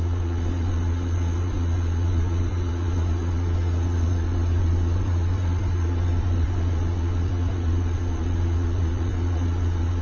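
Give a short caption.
Pen-style rotary tattoo machine running steadily as it inks skin, giving a continuous low hum.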